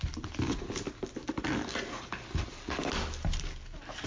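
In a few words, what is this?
paper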